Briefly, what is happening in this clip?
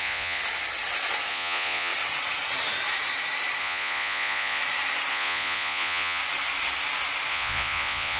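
Radio-controlled model tractor's electric disc mowers spinning fast and cutting long grass: a steady, high, hissing whir.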